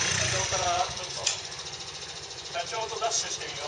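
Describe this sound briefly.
Honda Magna 50 with a Daytona bore-up cylinder, its small single-cylinder four-stroke engine rising and falling in revs as it is ridden slowly in tight circles.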